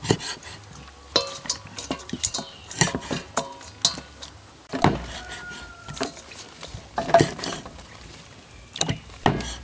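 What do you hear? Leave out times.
Cleaver chopping raw frog on a wooden chopping board.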